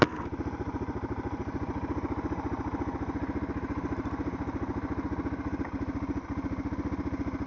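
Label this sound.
motorcycle engine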